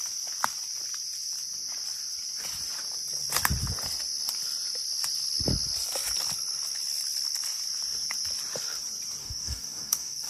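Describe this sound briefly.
Insects droning steadily in a high-pitched band, with a few scattered low thumps.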